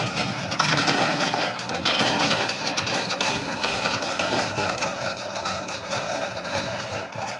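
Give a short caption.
Sonalika DI 750 diesel tractor engine running as the tractor pulls a trolley past.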